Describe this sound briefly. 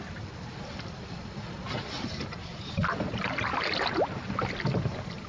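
Canoe paddling.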